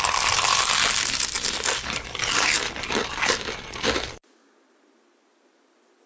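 Dense, crisp crackling and crinkling for about four and a half seconds, then it cuts off suddenly.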